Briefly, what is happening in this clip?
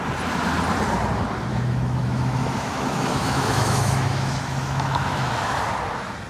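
Road traffic on a multi-lane road: several cars and a truck driving past, tyre noise swelling and fading with each vehicle over a low engine hum.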